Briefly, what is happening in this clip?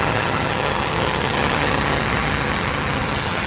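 Steady low machine drone, like a heavy engine idling.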